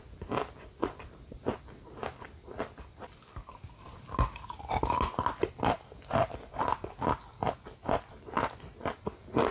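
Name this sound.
chewing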